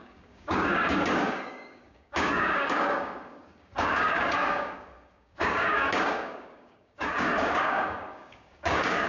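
Boxing gloves hitting focus mitts in quick combinations of two or three punches, one combination about every second and a half, each echoing briefly in the room.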